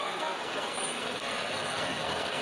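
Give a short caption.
Congested street traffic at close range: motor scooters and cars running and edging past, with people's voices in the mix.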